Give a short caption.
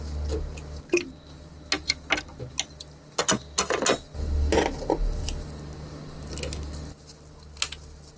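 Scattered light clicks and taps of rusty gun parts and a copper electrode bar being handled as the parts are set up in an electrolysis tank.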